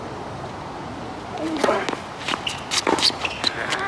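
Tennis racket striking the ball on a second serve, a single sharp crack about two seconds in, followed by a few lighter knocks of the ball in play.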